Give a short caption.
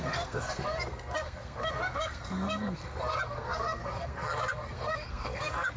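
A flock of Canada geese honking, many short calls overlapping without a break, over a steady low background hum.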